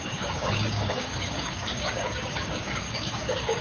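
Steady rushing background noise with no speech, like running water.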